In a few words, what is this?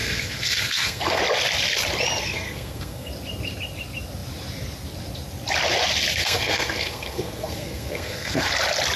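water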